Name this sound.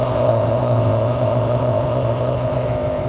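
espresso machine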